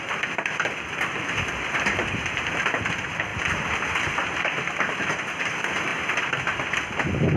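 Heavy rain mixed with hail pouring down: a dense, loud hiss of rain crowded with sharp clicks of hailstones striking. A low rumble swells near the end.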